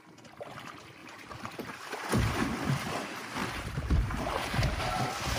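Large hooked shark thrashing at the surface against a boat's side, throwing water in heavy splashes. The splashing starts suddenly about two seconds in, with repeated hard smacks of water.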